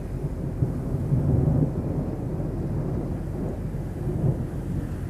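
Low, rolling thunder from a supercell thunderstorm, swelling about one and a half seconds in and again a little past four seconds.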